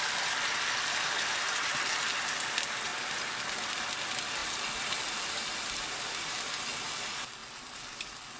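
Soy-sauce braising sauce, just poured over browned chicken thighs in a hot frying pan, sizzling and bubbling as it starts to reduce: a dense, steady hiss with faint crackles. It gets quieter about seven seconds in.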